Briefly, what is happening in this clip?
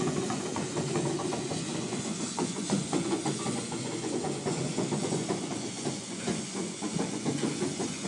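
Steam locomotive Santa Fe 3751, a 4-8-4 Northern, hissing steam steadily.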